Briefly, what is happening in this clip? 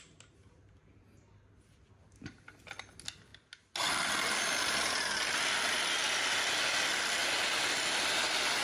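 Hitachi 100 V electric demolition hammer with a hex-shank chisel, running and hammering with the bit in the air, with no work under the bit.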